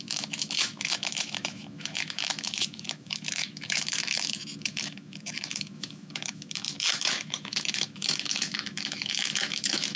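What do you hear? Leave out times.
Foil wrapper of a Pokémon booster pack crinkling and tearing, with the cards rustling and clicking as they are handled.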